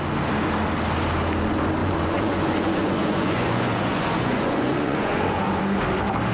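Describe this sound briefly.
V8 engines of performance cars driving past one after another on a city street, among them an Audi RS6 Avant and a Fox-body Ford Mustang GT convertible, the engine notes rising and falling as they go.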